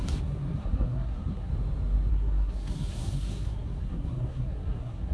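Low, steady rumble of a Toyota Wish heard from inside the cabin, the car running quietly on newly replaced original engine mounts. A brief hiss comes about two and a half seconds in.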